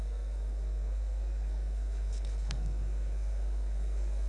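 Steady low electrical hum with a faint hiss from the sound system, and one faint click about two and a half seconds in.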